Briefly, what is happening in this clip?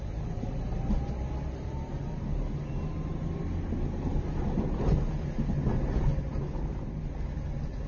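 Engine and road noise inside a moving vehicle's cab, a steady low rumble.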